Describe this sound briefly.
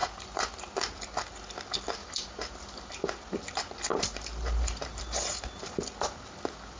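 A person eating curry and rice close to the microphone: irregular sharp bites, chewing and wet mouth clicks.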